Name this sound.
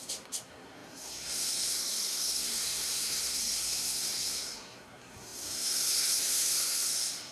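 robot motor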